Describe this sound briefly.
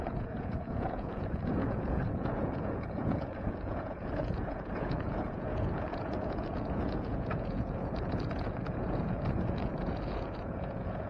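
Wind buffeting the microphone of a camera on a moving bicycle, over steady rolling tyre and road noise.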